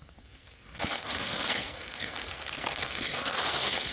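Dry fallen leaves crunching and rustling as the leaf litter is disturbed, starting about a second in.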